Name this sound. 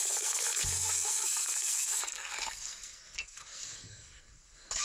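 pouring water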